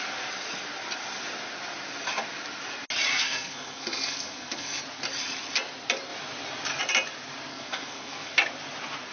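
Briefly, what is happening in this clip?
Metal scraper scraping across a hot flat steel teppanyaki griddle, with sizzling.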